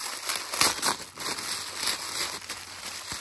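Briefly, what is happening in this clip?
Packaging crinkling and rustling with sharp crackles as a wrapped advent-calendar gift is opened by hand.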